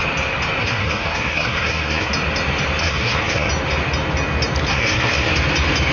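Locomotive pushing a railway wedge snow plow past at speed: a steady rumble of engine and wheels that grows louder toward the end, with a high steady tone over it that breaks off briefly partway through.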